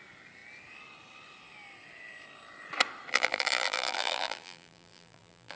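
Small electric motor of a Depron radio-controlled model plane whining faintly at low throttle as it comes in to land, its pitch wavering. About three seconds in the plane touches down on asphalt with a sharp knock, then rattles and scrapes along the road for about a second and a half.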